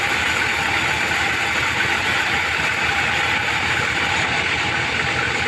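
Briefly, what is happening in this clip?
Band sawmill running and sawing a trembesi (rain tree) beam, a steady loud mechanical whir over a constant low hum.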